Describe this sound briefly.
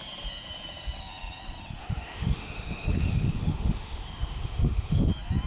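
A homemade R2-D2 replica's electric drive motors whining as it rolls on asphalt, the whine sliding up and down in pitch as the speed changes.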